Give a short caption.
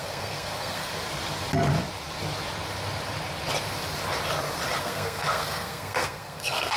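Mutton pieces frying in masala in a metal pot, sizzling steadily.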